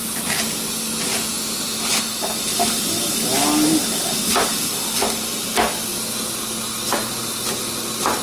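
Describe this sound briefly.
Kitchen knife chopping red cabbage on a plastic cutting board.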